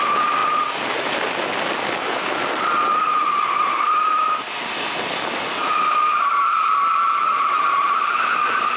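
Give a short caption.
A 1980 Ford Fiesta SuperSport driven fast on a race track: a loud, steady rush of engine, road and wind noise. Short, wavering squeals come and go several times as the tyres squeal through corners.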